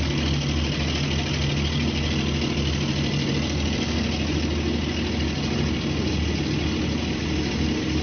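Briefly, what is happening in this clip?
Shop Master Patriot CNC mill cutting a metal block.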